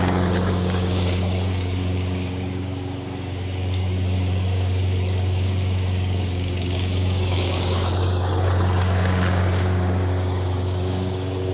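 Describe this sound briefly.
Gas walk-behind lawn mower, an all-wheel-drive self-propelled model, running steadily while mowing.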